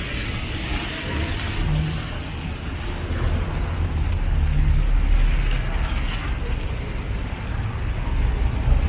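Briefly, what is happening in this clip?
Rainy city street ambience: a steady hiss of rain and wet street noise over a low, uneven rumble of traffic.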